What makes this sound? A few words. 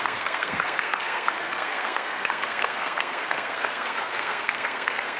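applause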